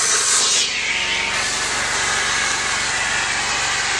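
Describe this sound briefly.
Engine-driven 580 Gutter Super Sucker vacuum running steadily, with a loud rush of air drawn in through its corrugated hose as it sucks up dirt and debris.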